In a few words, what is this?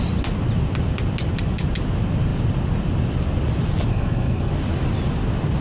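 clicks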